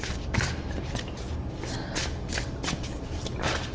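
Tarot deck being shuffled by hand: a run of short, soft card swishes, with one sharp click about three and a half seconds in.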